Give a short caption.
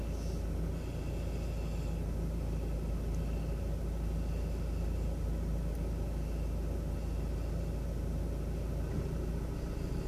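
Car engine and cabin noise running steadily, heard from inside the car as an even low rumble.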